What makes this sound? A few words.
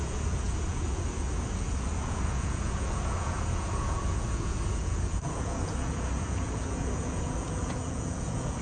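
crickets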